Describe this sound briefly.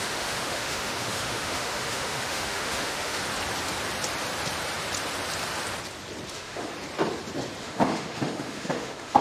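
Steady heavy rain.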